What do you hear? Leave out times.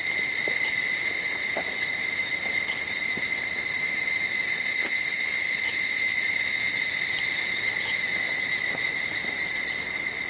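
Insects singing in a steady, unbroken high-pitched drone.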